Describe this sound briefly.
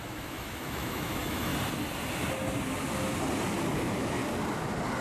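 Thunderbird limited express electric train passing through the station at speed without stopping.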